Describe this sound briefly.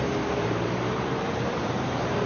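Motorcade of cars, vans and police motorcycles driving past on a city street: steady traffic noise.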